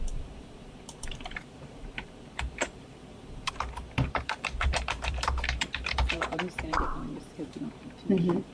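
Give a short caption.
Computer keyboard keys clicking in scattered presses.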